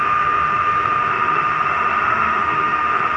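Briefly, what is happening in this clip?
Piper Turbo Aztec's twin turbocharged Lycoming six-cylinder engines and propellers droning steadily in cruise descent, heard inside the cockpit, with a strong high steady tone over the engine hum and airflow hiss.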